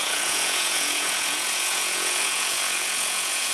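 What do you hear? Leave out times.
A handheld power tool with a 13 mm socket running steadily as it backs out long bracket bolts.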